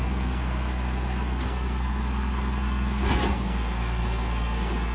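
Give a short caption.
Diesel engine of a 1996 Volvo WX garbage truck idling while the Amrep manual side-loader hydraulics work.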